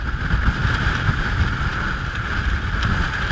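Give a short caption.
Strong gusty wind buffeting the microphone: a rumble that swells and eases.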